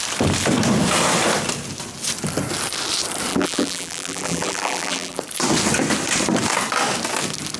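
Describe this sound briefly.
A heavy CO2 laser cutter being pushed on its casters off a pallet and down a plywood ramp: wheels rolling and scraping on the wood, with irregular creaks, knocks and clunks.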